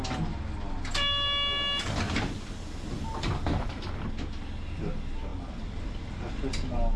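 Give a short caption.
Interior of a Hino Poncho small bus on the move: its diesel engine and the road give a steady low drone.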